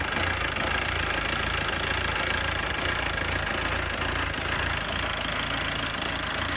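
Nissan CD20T 2.0-litre four-cylinder turbodiesel running at a steady idle.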